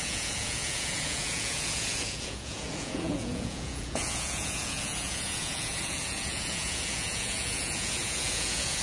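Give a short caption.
Carpet-cleaning extraction wand spraying hot water into a carpet and sucking it back up: a loud, steady hiss over a low rumble.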